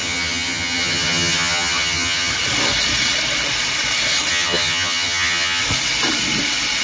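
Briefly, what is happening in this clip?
Toothbrush scrubbing teeth through foamy toothpaste in irregular strokes.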